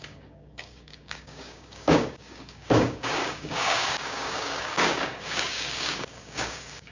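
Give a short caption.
Plastic grocery packaging crinkling and rustling as packs of noodles, nappies and other bagged goods are picked up and stacked on a kitchen counter, with a few knocks as items are set down.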